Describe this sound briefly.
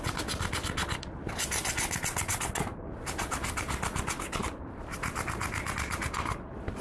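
Pressed eyeshadow being crushed and scraped out of a plastic palette with a plastic stick: repeated dry scratching and crumbling strokes.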